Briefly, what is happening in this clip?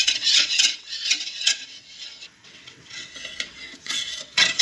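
Wire whisk beating egg in a ceramic plate.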